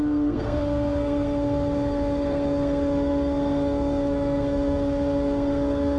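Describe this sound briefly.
2010 Suzuki GSX-R1000's inline-four running through dual Akrapovic mufflers under way, heard right behind the tailpipes.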